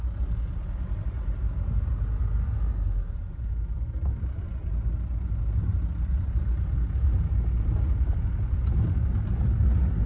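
Motor vehicle running: a steady low engine and road rumble, with a brief dip in loudness early on and a gradual rise over the rest.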